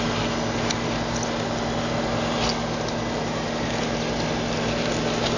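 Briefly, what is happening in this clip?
A 1/10-scale RC rock crawler's electric motor and geared drivetrain whining steadily at a constant pitch, with short clicks and scrapes as its rubber tyres work over wood and rock.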